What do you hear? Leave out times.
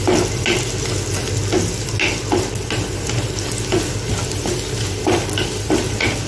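Chopped coconut and cashews sautéing in hot oil in a pan, with a faint sizzle, while a spatula stirs them, scraping and tapping against the pan at irregular intervals.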